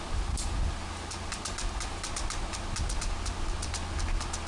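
A quick, uneven run of computer keyboard key clicks, about five or six a second, over a steady low electrical hum.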